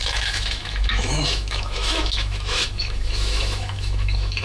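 A person biting into and chewing a thick slice of burger, with irregular wet mouth and crunching noises.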